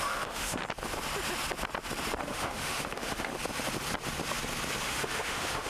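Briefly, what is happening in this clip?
A 1934 Packard driving at road speed, heard from inside the car: wind and road noise over a steady engine hum.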